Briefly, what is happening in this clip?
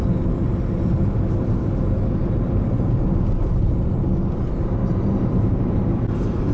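Steady low road and engine noise heard inside the cabin of a car driving along a highway.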